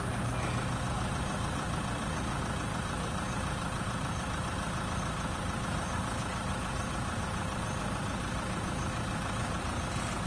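Toyota SUV engine idling steadily. A single short knock sounds near the end.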